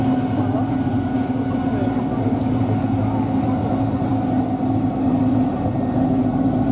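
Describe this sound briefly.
A motor vehicle's engine running steadily at low speed, a continuous low hum with no sharp changes.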